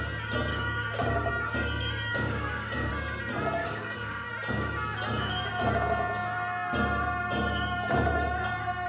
Mang gi Rimdro(puja), Dho Jaga Lama, Phaduna DSP center, Choki Yoezer, M-5